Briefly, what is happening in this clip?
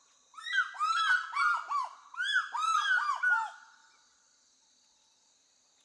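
African fish eagles calling.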